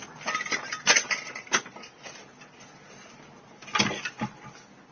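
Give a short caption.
Scattered small clicks and knocks of tools and parts being picked up and set down, in irregular bunches.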